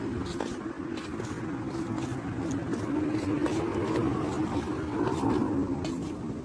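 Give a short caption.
Steady vehicle running noise, like a car engine and road rumble, with scattered light clicks.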